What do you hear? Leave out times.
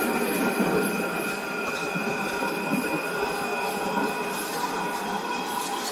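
2009 Triumph Speed Triple's 1050 cc inline-triple engine running at a steady cruise, an even high-pitched whine that holds its pitch, over a constant rush of road and wind noise.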